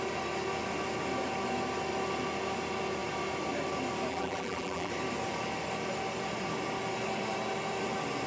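1995 Femco WBMC 100R2 horizontal boring mill running, a steady whir and hum with several steady tones, as its rotary table turns on the B axis.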